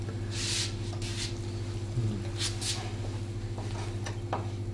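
Soft scrapes and rustles of sliced dough pieces being lifted off a floured wooden board with a knife and set onto a metal baking tray, a few short ones spread through, over a steady low electrical hum.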